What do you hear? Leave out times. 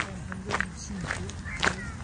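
Footsteps on a gravel track at a steady walking pace.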